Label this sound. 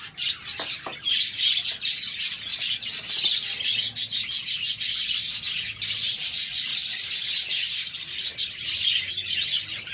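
birds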